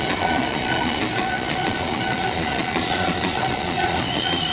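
KRL TM 6000 electric commuter train passing, its wheels clattering over the rail joints in a steady run of noise, with a steady high tone sounding over it.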